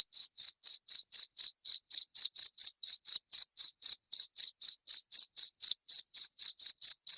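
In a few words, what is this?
cricket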